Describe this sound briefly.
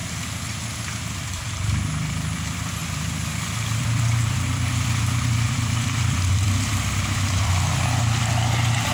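A vehicle engine running under load, its pitch stepping up and down as it climbs a slippery track.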